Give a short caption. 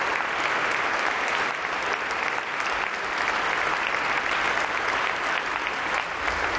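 A large audience applauding: dense, continuous clapping that never breaks off.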